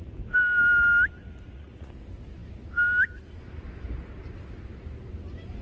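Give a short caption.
A person whistling to call a cat over.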